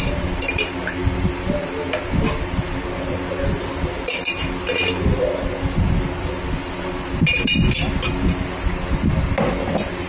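Metal spoon clinking against a dish in short clusters, near the start, about four to five seconds in, around eight seconds and again near the end, as it scoops sugar syrup to soak a sponge cake layer.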